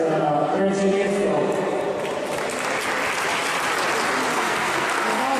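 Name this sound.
applause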